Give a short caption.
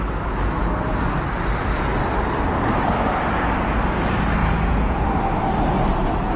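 Street ambience dominated by steady road traffic, with vehicle engines and tyres making a continuous low rumble.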